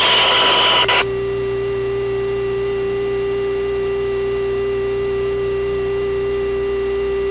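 Hiss of an open radio or intercom channel, which cuts off abruptly about a second in. A steady electrical hum with faint higher tones is left.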